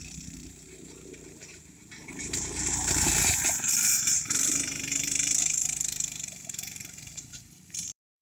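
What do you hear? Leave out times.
Small gasoline engines of a go-kart, a four-wheeler and a mini bike running on a lawn, the noise swelling and fading several times as they move about.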